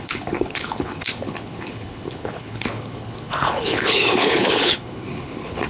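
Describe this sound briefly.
Close-miked chewing and biting of roast chicken with crisp skin: wet mouth clicks and crunches at an uneven pace.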